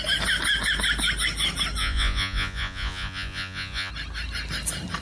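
A cat's rapid chattering trill: a fast, even run of short chirps that slowly fades away.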